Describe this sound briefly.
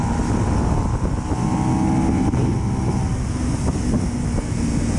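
Motorcycle engine running hard at road speed, its pitch rising and falling as the throttle opens and closes through the gears, with wind rushing over the bike-mounted microphone.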